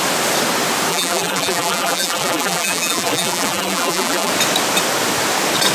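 Short, sharp metallic clicks at uneven intervals as the last bolt on a stamper battery's frame is tightened with a long-handled spanner, over a steady hiss.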